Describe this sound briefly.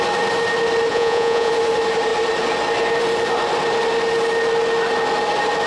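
A 50 kg sigma paste mixer running steadily, driven by its electric gear motor: a constant whine of several steady tones over an even mechanical hum.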